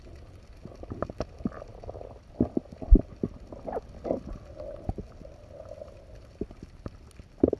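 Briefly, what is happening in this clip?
Muffled underwater sound picked up by a camera in its housing during a freedive: water moving and gurgling, with many sharp clicks and knocks scattered throughout.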